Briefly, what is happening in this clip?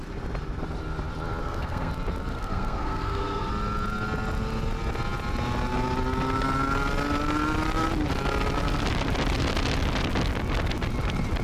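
Kawasaki Ninja 150 RR's two-stroke single-cylinder engine pulling along at road speed, under heavy wind noise on the microphone.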